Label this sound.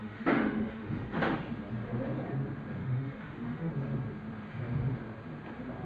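room murmur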